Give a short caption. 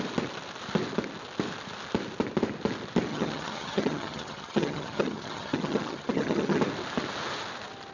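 Firework display: a rapid run of aerial shell bursts over a steady crackle of glittering stars.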